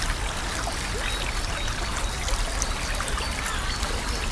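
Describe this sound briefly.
Steady trickling of flowing water.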